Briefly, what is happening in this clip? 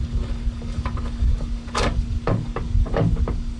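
Scattered light clicks and taps of a screwdriver working Phillips screws out of a plastic rear interior trim panel, over a steady low hum.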